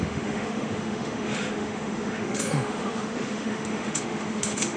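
Small metal clinks of broken fragments from a blown Honda B18C-R engine's bottom end being handled: one sharp ringing clink about two and a half seconds in, then a few light ticks near the end, over a steady background hum.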